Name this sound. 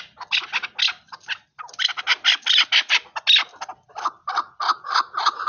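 chukar partridge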